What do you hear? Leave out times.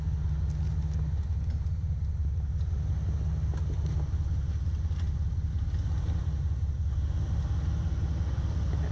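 Jeep running on an off-road trail.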